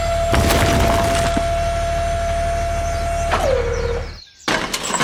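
A crash of breaking, splintering wood about half a second in, over a steady whine. The whine drops in pitch and dies away after about three and a half seconds, then two short clattering bursts follow.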